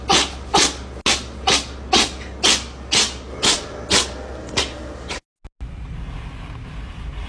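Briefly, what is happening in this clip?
Cat licking with its rough tongue.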